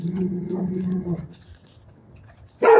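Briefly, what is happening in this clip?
Dog barking loudly in bursts of two or three barks, with short pauses between bursts, over and over.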